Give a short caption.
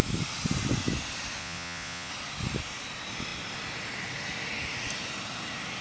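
Twin turbofan engines of a Cessna 550 Citation Bravo taxiing, a steady jet whine and rush that rises and falls a little.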